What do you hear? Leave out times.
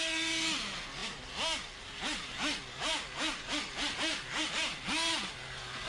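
Traxxas Revo 3.3 truggy's small two-stroke nitro engine revving in quick repeated throttle blips, the pitch rising and dropping back with each one.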